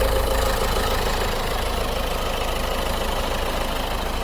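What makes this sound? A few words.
diesel engine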